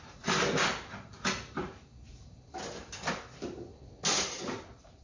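Kitchen drawers and cupboards being opened and shut off to the side while a utensil is fetched: a string of short sliding and knocking noises, the loudest about three and a half seconds in.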